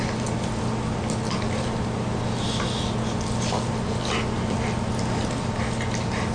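Two dogs licking and mouthing each other's faces in play: a string of soft, wet smacks and clicks of tongues and jaws, over a steady low hum.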